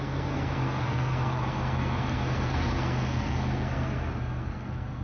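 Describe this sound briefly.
A passing motor vehicle.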